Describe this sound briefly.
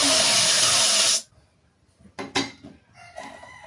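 Angle grinder running free with a steady high whine.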